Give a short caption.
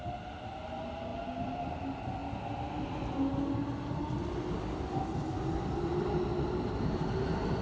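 Keikyu 1000-series stainless electric train pulling out and accelerating, its inverter and traction motors giving several whines that climb steadily in pitch. Wheel and rail running noise builds loud as the cars pass close by.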